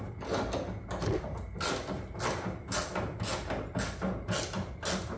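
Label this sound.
ratchet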